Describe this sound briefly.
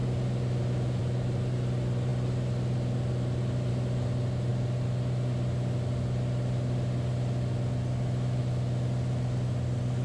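Beechcraft Bonanza's piston engine and propeller droning steadily on final approach, with no change in power.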